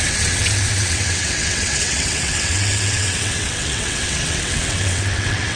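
Cars moving through a wet parking lot: a steady wash of traffic noise with a low engine rumble that swells three or four times.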